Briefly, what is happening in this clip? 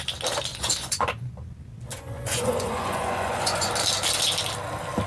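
Small stream of water from a toy kitchen sink's faucet splashing over plastic toy fruit, with plastic pieces clicking and knocking against each other and the basin.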